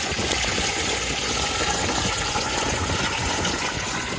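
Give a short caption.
Water poured from a metal can into a samovar's tank, splashing around its central chimney pipe.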